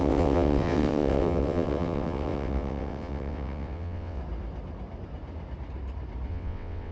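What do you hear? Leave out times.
Tri-Rail commuter train of bilevel coaches passing close by, its wheels clattering over the rails.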